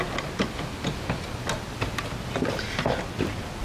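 Irregular clicks and light knocks from a folding solar-panel suitcase's frame as its support arms are unfolded by hand.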